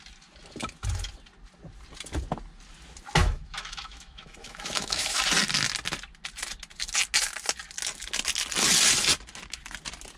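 Thin plastic bag crinkling and rustling as a car stereo head unit is slid out of it, a long dense stretch in the second half. Before it come a few sharp clicks and knocks of the unit and its plugs being handled.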